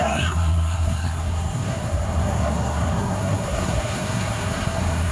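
Dogs growling, a low steady rumble that goes on through a tense face-off.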